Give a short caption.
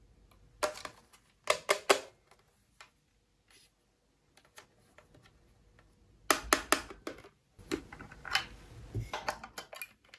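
Small hard plastic toy parts clicking, tapping and rattling in short bursts with pauses, as a pink plastic shower faucet is pushed and snapped onto a plastic toy bathtub.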